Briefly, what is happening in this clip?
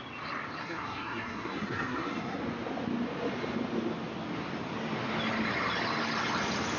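Diesel engine of a Mercedes-Benz concrete mixer truck driving past in street traffic.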